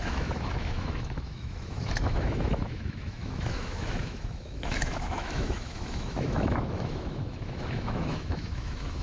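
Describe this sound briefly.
Wind buffeting a helmet-mounted camera microphone while a mountain bike rides fast down a dirt and gravel trail, with tyre rumble and repeated knocks and rattles from the bike over bumps.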